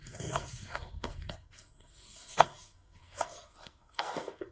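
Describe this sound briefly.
Kitchen knife dicing an onion on a wooden cutting board.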